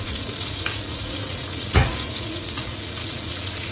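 Halved lobster heads frying in hot olive oil in a pan, a steady sizzle, with a single knock about halfway through.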